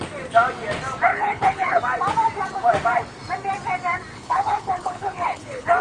Nan'an, Chongqing, Chiny - Sound commercial on stalls
Sound commercials on stalls neighbouring oneself
Binaural - Olympus LS-100